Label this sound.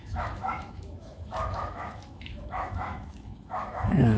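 dog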